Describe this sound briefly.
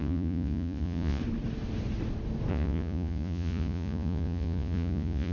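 Jet ski engine running underway over choppy sea.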